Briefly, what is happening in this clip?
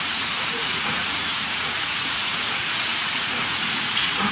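WD Austerity 2-8-0 steam locomotive moving slowly with a steady hiss of steam that grows louder as it comes closer.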